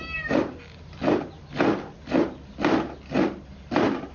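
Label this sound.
cleaver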